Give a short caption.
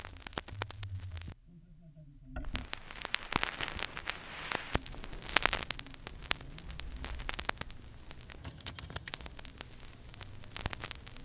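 Vinyl record surface noise from the stylus in the silent grooves between tracks: crackle, hiss and scattered pops over a low rumble.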